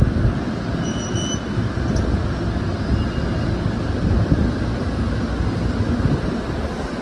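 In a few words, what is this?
train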